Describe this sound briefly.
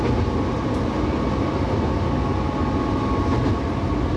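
Diesel railcar running steadily on a single-track country line, heard from inside the cab: a continuous engine and wheel drone with a faint steady whine.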